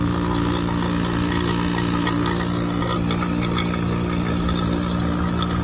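HVAC vacuum pump running steadily with an even motor hum, evacuating a new central air conditioner's refrigerant lines.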